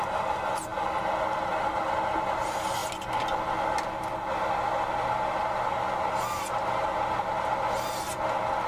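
A steady mechanical drone, with three short high whirring bursts from a cordless drill driving screws through a wooden board into a steel frame, about three, six and a half and eight seconds in.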